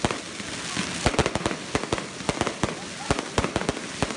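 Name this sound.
fireworks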